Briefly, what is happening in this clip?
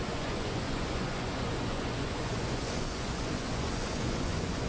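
Case IH combine harvesting corn close by: a loud, steady rushing noise of the machine at work, with a low engine hum underneath.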